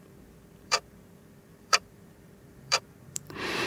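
A clock ticking once a second, four ticks, with a soft rush of noise near the end.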